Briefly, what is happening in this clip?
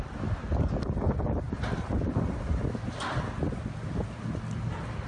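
Gusty storm wind buffeting the microphone: a heavy, rumbling rush that swells and falls.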